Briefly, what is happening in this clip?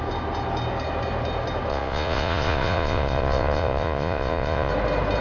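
A DBR class diesel locomotive's EMD 645 V8 engine running under power as the locomotive approaches and passes close by.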